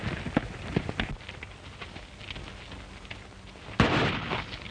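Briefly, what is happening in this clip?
Gunshots in a gunfight.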